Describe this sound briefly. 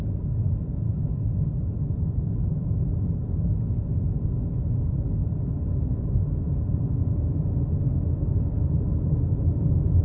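A deep, steady rumble that slowly grows louder.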